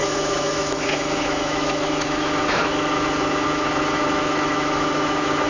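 Drill press motor running steadily with a constant hum, used for countersinking rivet holes in a hinge, with a single sharp click about two and a half seconds in.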